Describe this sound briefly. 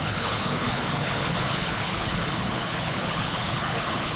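Steady road-traffic noise, a continuous low rumble of passing vehicles.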